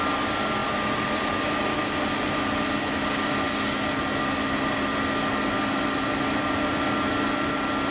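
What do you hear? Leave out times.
Heckler & Koch BA 40 vertical machining center running with its spindle stopped: a steady machine hum with several steady whining tones.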